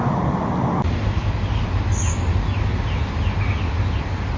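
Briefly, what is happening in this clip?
Outdoor traffic rumble from nearby roads.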